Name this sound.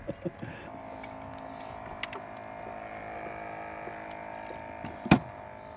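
electric motor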